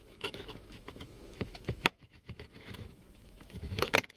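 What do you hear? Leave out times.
Plastic dashboard end cover of a Mercedes-Benz W202 being pried loose and handled: irregular clicks, snaps and scraping of plastic trim, with quieter pauses now and then.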